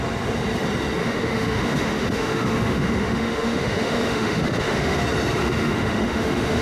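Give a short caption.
Continuous wheel-on-rail rumble and rush of a string of Amtrak stainless-steel passenger cars rolling past.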